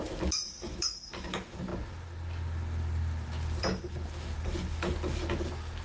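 Steel floor jack being let down: sharp metal clinks and knocks, with a short high ring, as the handle opens the release valve and the lift arm settles, with another knock later on. A steady low hum sets in partway through.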